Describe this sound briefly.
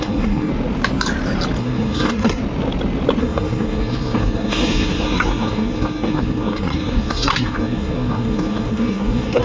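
A person chewing and biting on spicy soy-braised chicken feet, with many scattered sharp clicks and a few short wet, noisy smacks, over a steady low hum.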